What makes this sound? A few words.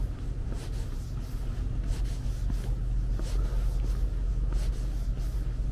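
footsteps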